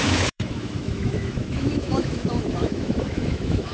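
Low wind noise buffeting the microphone outdoors, with faint voices in the distance. It opens with a brief even hiss of water falling down a fountain's cascade wall, cut off by a sudden short dropout about half a second in.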